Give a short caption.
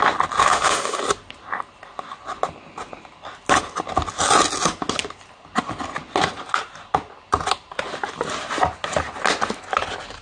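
Cardboard candy box and its foil-lined inner bag being torn open by hand: short, irregular ripping and crinkling noises.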